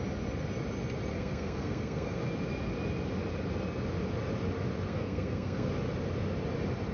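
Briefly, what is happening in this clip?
A de Havilland seaplane's propeller engine heard from inside the cockpit, running steadily on the landing approach.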